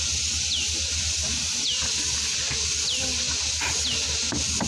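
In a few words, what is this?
insects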